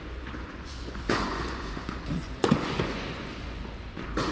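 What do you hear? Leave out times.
Tennis rally.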